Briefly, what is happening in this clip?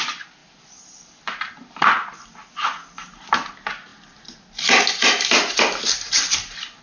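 Chef's knife cutting celery stalks on a plastic cutting board: a few separate cuts and a short slicing scrape early.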